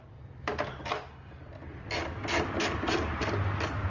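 Hand socket ratchet clicking as the car battery's terminal clamps are loosened: a sharp click at the start, a couple more about a second in, then a quick run of ratchet clicks around two to three seconds in.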